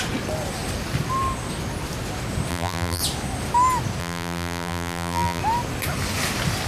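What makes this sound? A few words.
animal calls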